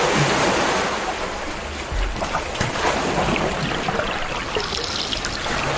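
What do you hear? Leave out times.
Sea surf washing and breaking against a rocky shore: a continuous rush of water that swells and eases in repeated surges.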